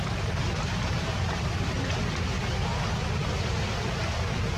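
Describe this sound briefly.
Steady rushing outdoor ambience with a low rumble underneath, the even noise of rain or running water.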